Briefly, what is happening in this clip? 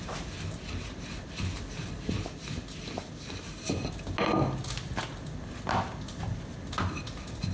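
Chapati dough being turned and rolled out with a wooden rolling pin on a worktop: quiet rubbing broken by a few sharp knocks.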